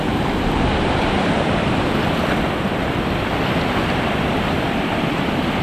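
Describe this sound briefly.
Steady rush of sea surf washing over shallow water at the shoreline, with wind noise on the microphone.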